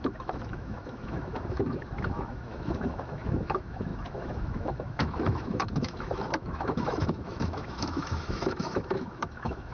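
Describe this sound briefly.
Water slapping and knocking against the hull of a small fishing boat as it rocks, a continuous run of irregular knocks over a steady wash, with wind on the microphone.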